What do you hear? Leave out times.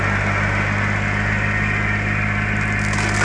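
Bobcat E35 mini excavator's diesel engine running steadily under load while a Baumalight CXC530 hydraulic brush mower on its arm shreds brush and small wood, with repeated splintering and cracking over the engine.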